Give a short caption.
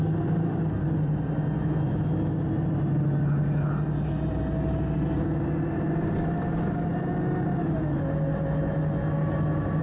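City bus engine and drivetrain heard from inside the passenger cabin while the bus drives along.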